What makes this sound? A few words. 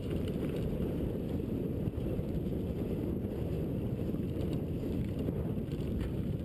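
wind noise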